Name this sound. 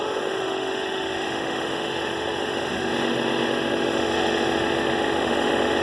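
air compressor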